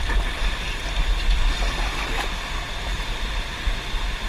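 Rushing river water around a whitewater raft as the crew paddles, with a few faint paddle strokes in the water and a steady low rumble.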